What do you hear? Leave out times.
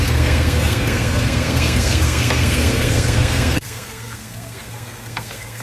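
Pork frying in hot oil in a skillet, sizzling steadily as it is stirred with a wooden spoon.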